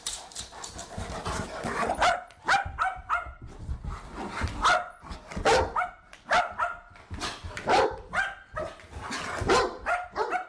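Dogs at play, barking: a run of loud, sharp, fairly high-pitched barks that starts about two seconds in and comes every half second to a second, with quieter scuffling before it.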